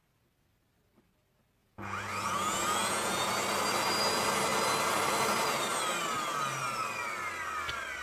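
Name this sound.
vacuum cleaner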